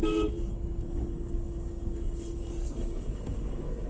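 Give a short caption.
Low road and engine rumble inside a moving car's cabin.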